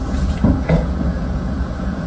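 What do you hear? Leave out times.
A wooden spatula stirring shrimp in a frying pan, giving a few faint clicks and scrapes against the pan.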